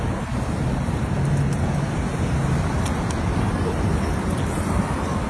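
Busy city street traffic: a steady rumble of cars and trucks on the avenue, with a low engine drone standing out for a moment about one and a half seconds in.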